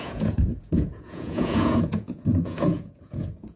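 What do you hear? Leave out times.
Corrugated cardboard box being handled and pulled off polystyrene packing: cardboard sides and flaps scraping, rubbing and rustling in several separate bursts, with quieter pauses between.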